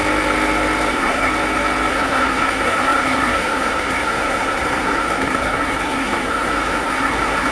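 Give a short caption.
Vespa PX 150 scooter's single-cylinder two-stroke engine running steadily while riding along.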